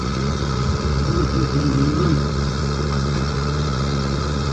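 Steady, unchanging drone of a dompeng engine, a single-cylinder diesel driving a gold-mining suction pump, running continuously.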